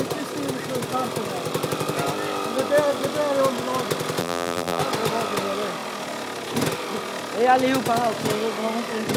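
Enduro motorcycle engine running and revving under load as it struggles in deep mud, with spectators' voices shouting over it. The engine and voices ease off around the middle and pick up again near the end.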